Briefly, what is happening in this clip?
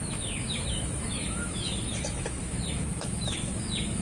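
Birds chirping steadily, a quick series of short downward-sweeping calls, over a low even background noise.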